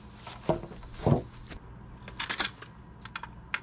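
A wooden girt board being lifted and set against wooden posts: two loud wooden knocks about half a second in, then a run of light clicks and taps as it is shifted into place.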